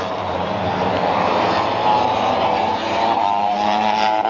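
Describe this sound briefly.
Several racing motorcycle engines running hard around the circuit at once, a loud continuous engine sound whose pitch keeps rising and falling with acceleration and gear changes.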